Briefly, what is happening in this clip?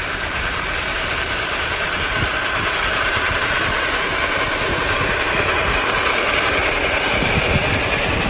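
A WPL B16 radio-controlled truck's small electric motor and gearbox whining steadily as it crawls along under load, towing a heavily loaded trailer.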